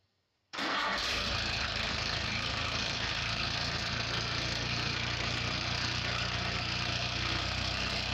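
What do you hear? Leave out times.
Massey-Harris Pacer tractor engine cold-started: a few faint tapping and rubbing sounds.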